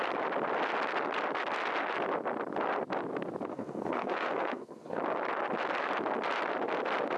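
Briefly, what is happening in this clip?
Strong, gusty wind buffeting the microphone: a loud rushing noise that surges and drops.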